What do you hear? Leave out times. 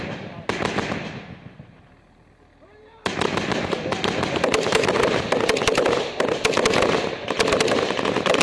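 Machine gun firing long, rapid bursts.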